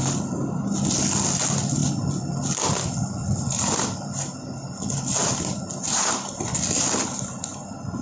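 Plastic wrap and bubble wrap crinkling and rustling as hands tear and pull it off a small cardboard box, in irregular crackly bursts.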